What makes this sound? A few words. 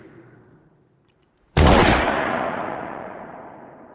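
gunshot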